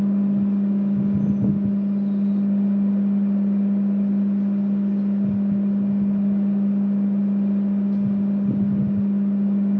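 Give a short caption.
A steady low mechanical hum, with a few faint clicks and taps as spring-roll wrappers and a metal spoon in a bowl are handled.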